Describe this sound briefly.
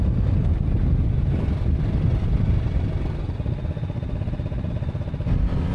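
Motorcycle riding at road speed, with loud wind rush over the microphone and the engine running underneath.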